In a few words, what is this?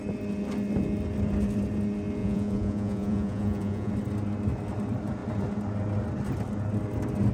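outboard motor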